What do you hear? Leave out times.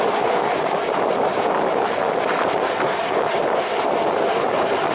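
Suzuki cruiser motorcycle riding at a steady highway speed: the engine runs evenly under a continuous rush of wind and road noise.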